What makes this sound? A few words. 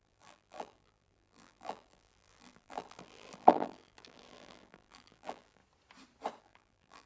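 body on floor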